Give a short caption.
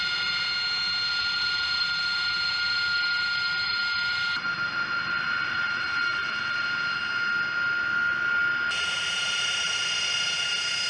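AV-8B Harrier II jet engine (Rolls-Royce Pegasus turbofan) running at taxi power: a loud, steady, high-pitched turbine whine over a rushing rumble.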